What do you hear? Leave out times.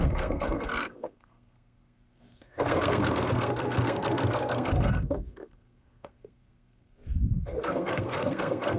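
Brother computerized sewing machine with a dual-feed foot stitching binding onto a quilt, running in five short runs of rapid, even needle strokes with brief pauses between them as the fabric is guided along.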